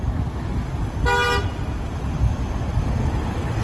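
A car horn toots once, briefly, about a second in, over steady low road-traffic noise.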